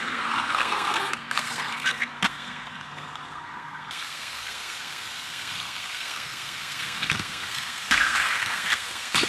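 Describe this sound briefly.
Aggressive inline skate wheels rolling over rough concrete, a gritty hiss that swells and fades several times, with a few sharp clacks of skates hitting the ground.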